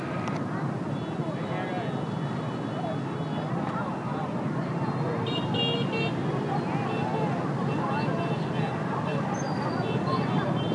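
Dense motorbike traffic jammed in a street crowd: a steady din of many voices and scooter engines, with horns tooting now and then, most plainly about five seconds in and near the end.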